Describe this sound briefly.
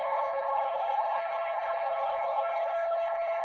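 Ice hockey arena goal horn blaring one long, steady multi-note chord.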